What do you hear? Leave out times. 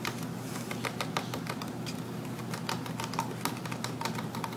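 A gerbil making faint, rapid, irregular clicks and scratches at a small block.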